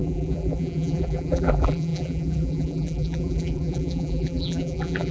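A kitten lapping water from a plastic bucket, heard as a few soft wet clicks, the sharpest a little under two seconds in, over a steady low background rumble.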